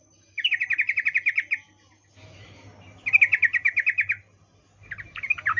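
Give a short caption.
Female yellow-vented bulbul (trucukan) giving short bursts of rapid chattering calls, about a dozen with brief pauses between them: the in-heat 'ngecuplik' call of a female calling a male.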